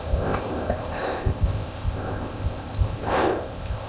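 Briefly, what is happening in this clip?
A woman breathing slowly and audibly while holding a yoga twist.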